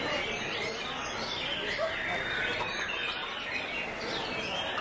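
Many white-rumped shamas (murai batu) singing at once: a dense, continuous tangle of overlapping whistled phrases and pitch glides.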